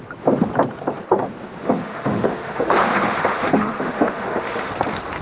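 An overturned canoe being carried on the shoulders along a rocky trail: irregular knocks and creaks from the hull and yoke, about two a second as the carrier walks, with a short rustle about halfway through.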